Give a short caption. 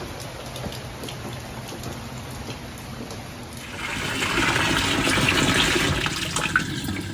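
Steady rain falling under the eaves, with scattered louder drips.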